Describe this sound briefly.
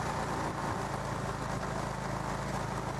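A Club Car golf cart's swapped-in Honda GX single-cylinder engine, with its governor bypassed, running steadily under load as the cart drives along.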